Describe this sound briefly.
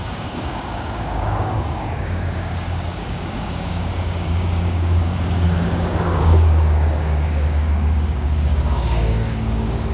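Road traffic: vehicle engines running as vehicles pass, a low engine hum growing louder over the stretch.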